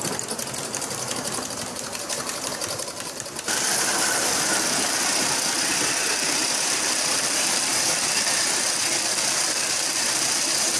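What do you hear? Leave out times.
Gauge 1 live-steam Aster GWR pannier tank locomotive running with its train: a fast, even patter of exhaust beats and wheels on the track.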